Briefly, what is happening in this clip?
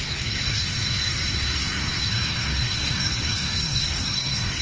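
Jet trainer's turbofan engines running steadily: a high whine held at one pitch over a low, even rumble.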